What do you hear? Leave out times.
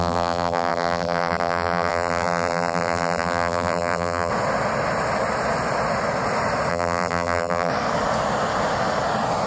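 Canister gas camping stove burning at full flame with a steady, loud hiss, with a single light metallic clink early in.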